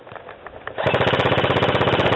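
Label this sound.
airsoft gun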